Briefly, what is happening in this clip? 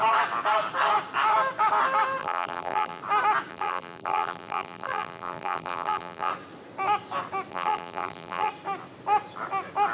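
A flock of flamingos calling.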